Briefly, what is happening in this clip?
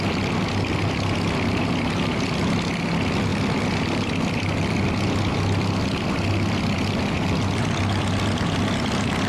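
Propeller-driven piston engines of a Piper L-4 Grasshopper and a Cessna Bird Dog in flight: a steady drone.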